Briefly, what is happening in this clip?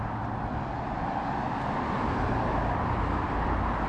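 Steady street traffic, with cars passing and a low engine rumble and tyre noise.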